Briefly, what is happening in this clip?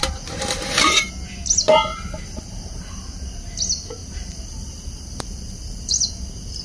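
Crickets chirring steadily in the background.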